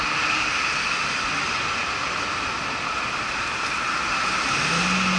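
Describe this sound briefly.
City street traffic heard from a bicycle: cars passing and accelerating, with engines rising in pitch, over road and wind noise.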